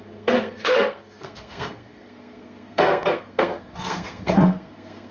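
Lids and containers being handled: the lids of plastic fermentation drums and a mesh sieve knock and scrape. There are a couple of sharp knocks about half a second to half a second in, then a louder cluster of knocks and rattles about two and a half to four and a half seconds in.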